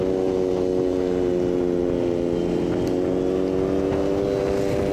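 Motorcycle engine running at steady cruising speed, heard from the rider's seat over a low rush of wind and road noise. The engine note sags slightly about two seconds in, then climbs again toward the end.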